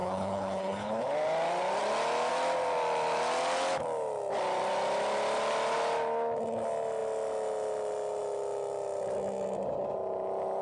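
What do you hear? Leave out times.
Car engine accelerating under load, its note climbing.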